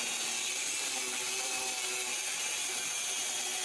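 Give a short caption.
Handheld electric circular saw cutting lengthwise through a thick hardwood slab: the motor runs steadily under load as the blade rips the wood.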